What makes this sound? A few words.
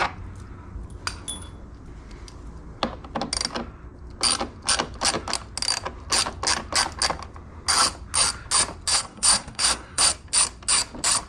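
ratchet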